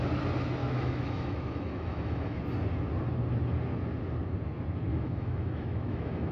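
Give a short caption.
Freight train passing.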